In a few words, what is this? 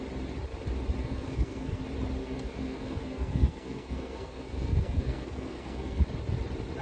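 motor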